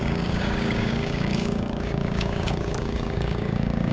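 An engine running steadily with a droning hum, swelling a little near the end.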